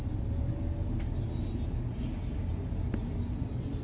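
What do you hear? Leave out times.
Steady low rumble of a vehicle driving, heard from inside it: engine and road noise.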